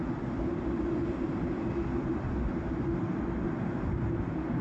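Boeing 747's four jet engines running at taxi power as the airliner rolls along the taxiway: a steady noise with a low, even hum through it.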